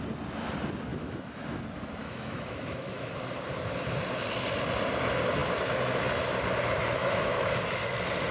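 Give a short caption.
Boeing 777-300ER's twin GE90 jet engines running at low taxi thrust, a steady rumble with a thin high whine.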